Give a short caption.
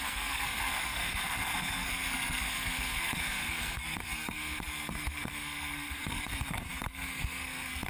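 Sport motorcycle engine heard from a camera mounted on the bike at road speed, its pitch rising and falling again and again as the rider works the throttle and gears through the curves. Heavy wind noise runs throughout, with frequent short buffeting thumps on the microphone.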